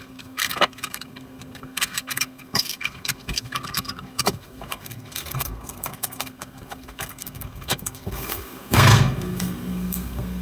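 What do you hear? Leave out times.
Small clicks, taps and rattles of parts and screws being handled while a Dunlop Cry Baby wah pedal's enclosure is put back together, over a faint steady hum.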